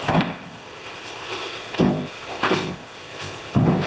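Wooden ramp board being dragged out from under a wheeled cart, knocking and scraping on a concrete floor, with four separate knocks.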